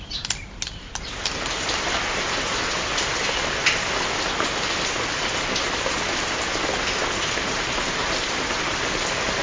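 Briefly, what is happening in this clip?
Scattered short bird chirps over a quiet garden background.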